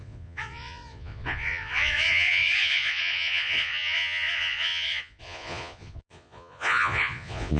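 Cat caterwauling: a short call about half a second in, then a long, loud, wavering yowl of about three and a half seconds, the angry warning of a cat swatting at a dog. A burst of noise follows near the end.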